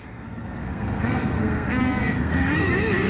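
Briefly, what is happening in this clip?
Thunder Tiger EB4 S3 nitro buggy's .28 Pro engine revving up and down as the car drives, its pitch rising and falling.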